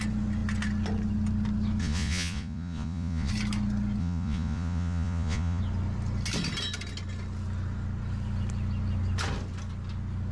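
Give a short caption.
Pickup truck engine idling steadily, with a handful of sharp clanks and clinks of scavenged items being handled.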